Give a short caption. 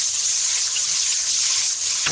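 Chicken stir fry sizzling hard in a hot round-bottom wok while a spatula stirs and scrapes it, with scattered clicks against the pan.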